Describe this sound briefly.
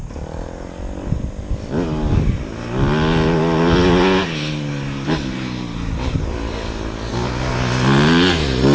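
Dirt bike engine running and revved up and down several times.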